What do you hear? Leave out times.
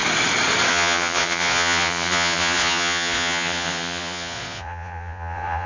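Off-road 4x4 SUV engines revving up and down under load as they climb a muddy slope, with tyre and mud noise.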